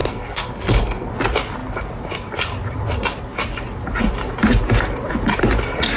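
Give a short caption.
Close-up chewing and lip-smacking of a person eating rice by hand.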